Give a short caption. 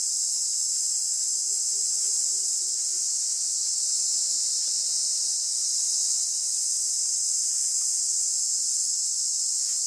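A dense insect chorus droning steadily at a high pitch.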